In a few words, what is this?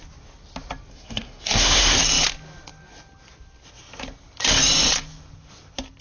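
impact wrench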